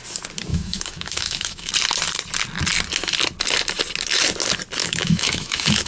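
A trading card pack being torn open by hand, its wrapper crinkling and ripping in a run of irregular crackles. A single knock comes right at the start.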